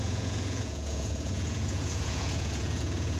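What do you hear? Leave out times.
Auto-rickshaw's engine running steadily with a low throb, heard loud from inside the cab as it drives along the road.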